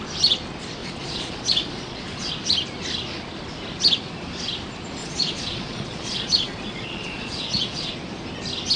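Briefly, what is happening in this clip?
Bird chirping.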